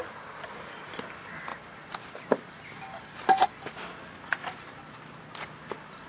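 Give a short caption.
Scattered light knocks and taps, a dozen or so spread irregularly.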